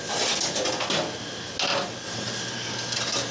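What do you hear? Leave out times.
Sheet-metal cover of an air conditioner outdoor unit being taken off: several short knocks and scrapes of metal panels, about four, over a steady low hum.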